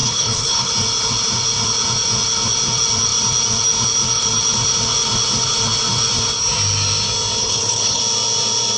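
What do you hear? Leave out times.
CNC milling machine's spindle driving a 6 mm carbide end mill at 7000 rpm, cutting aluminium under flood coolant on a contour pass: a steady high-pitched whine over several constant lower tones.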